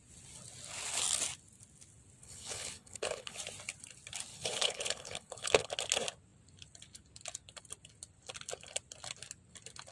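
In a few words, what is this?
rustling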